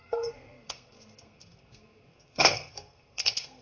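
Clatter of a wok and wooden spatula on a gas stove: a short ringing clank early on, one loud clatter about two and a half seconds in, and a few light clicks near the end.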